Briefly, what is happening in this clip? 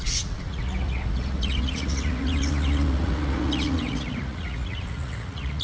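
Caged budgerigars chirping: many short, separate high chirps and chatter.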